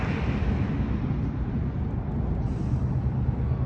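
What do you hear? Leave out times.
Steady background rumble and hiss with a low hum.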